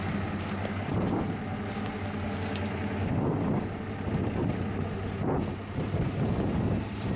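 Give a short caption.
Pickup truck engine running steadily at low revs while it backs a fifth-wheel trailer.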